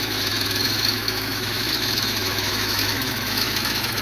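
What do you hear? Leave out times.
Hyster forklift's engine running steadily with a low, even hum as it lifts and carries a pallet.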